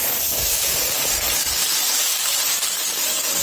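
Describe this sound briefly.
Eggplant and egg stir-fry sizzling in a hot wok as it is stirred.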